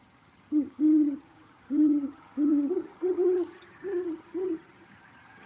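Owls hooting: a run of about eight low hoots over some four seconds, a few in the middle pitched slightly higher than the rest.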